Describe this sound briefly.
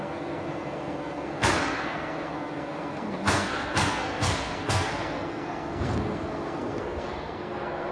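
Steady hum of a laser marking machine running, with a few sharp clicks and knocks of handling.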